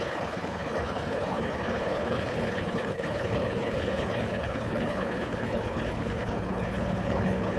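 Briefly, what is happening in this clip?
Tractor engine idling steadily.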